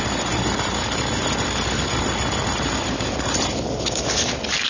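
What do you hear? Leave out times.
A steel hand file rasping in quick, even back-and-forth strokes across the claw of a steel claw hammer head held in a vise.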